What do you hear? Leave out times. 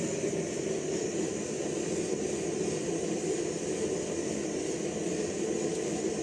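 Blower-fed gas forge burner running: a steady, unbroken rush of flame and air.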